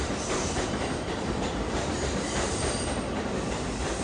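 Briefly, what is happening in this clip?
New York City Subway train screeching its wheels in a steady, high squeal made of several tones as it takes a curve on elevated track.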